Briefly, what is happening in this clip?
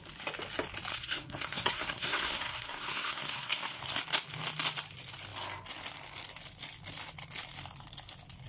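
Clear plastic packaging bags crinkling and rustling as hands handle the Beyblade launcher and parts sealed inside them, with many small crackles.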